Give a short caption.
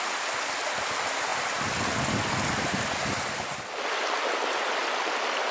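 Mountain stream water flowing and splashing over rock ledges in a steady wash of sound.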